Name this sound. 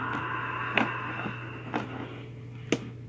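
knife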